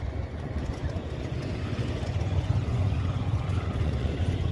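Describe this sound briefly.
Busy city road traffic heard from a moving vehicle: a steady engine and road rumble.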